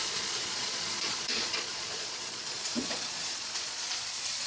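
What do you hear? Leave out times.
A few light knocks.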